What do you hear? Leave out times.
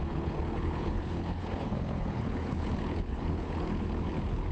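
Racing kart's single-cylinder four-stroke Briggs & Stratton World Formula engine running at race pace, its pitch rising and falling as the throttle opens and closes through the corners.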